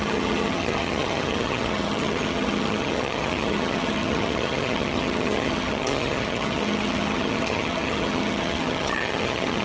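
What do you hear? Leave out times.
Mini excavator's small diesel engine running steadily, its note swelling at times as the hydraulics take load.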